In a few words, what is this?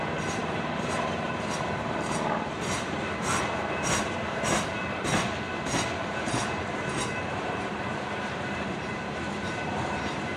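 freight train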